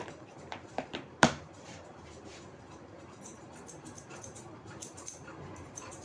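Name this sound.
scissors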